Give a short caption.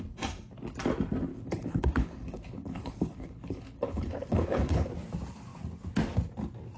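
A large cardboard shipping box being handled and opened.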